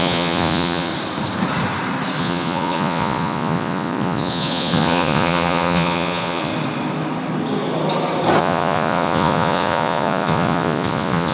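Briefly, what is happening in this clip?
Basketball bouncing repeatedly on a hardwood gym floor during play, echoing in a large gym.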